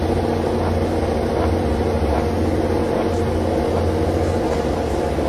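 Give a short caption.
Yamaha YZR-M1 MotoGP bike's inline-four engine idling steadily on its paddock stand: a deep, even rumble with no revving.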